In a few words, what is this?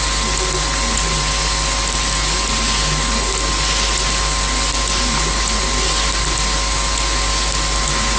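background hiss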